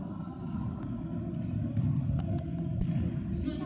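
Futsal ball being kicked on a sports-hall court: a few sharp knocks, the loudest about three seconds in, over a steady hum of players' voices in the large hall.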